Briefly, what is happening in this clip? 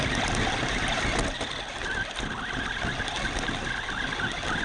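Traxxas Slash radio-controlled truck climbing a rocky hillside, heard from a camera mounted on the truck. Its drivetrain whines steadily while the tyres crunch and clatter over loose rocks and gravel.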